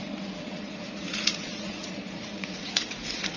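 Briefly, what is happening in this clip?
A steady low mechanical hum, like a motor or machine running, with a few sharp clicks scattered through it.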